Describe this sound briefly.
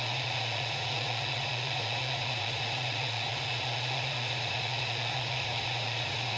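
Maxtor MaXLine Plus II 250 GB 7200 RPM hard drive spinning steadily: a constant low hum at the spindle's rotation rate under an even airy whir, with no seek clicks.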